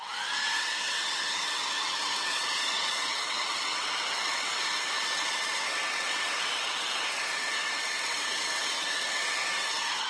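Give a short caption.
Handheld hair dryer drying wet watercolour paint.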